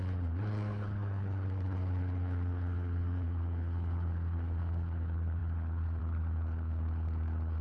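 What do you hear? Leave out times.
Vintage lightweight superbike's racing engine heard from on board at speed on track.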